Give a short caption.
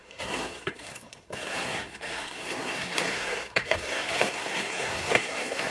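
Walnuts being ground in a hand-cranked rotary drum grater.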